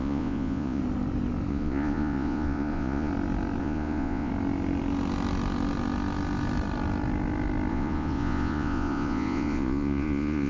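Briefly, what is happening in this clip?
Beta RR 125 motard's single-cylinder four-stroke engine with a modified exhaust, running at a steady cruise on the open road.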